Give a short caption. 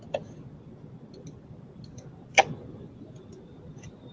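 Computer mouse clicks.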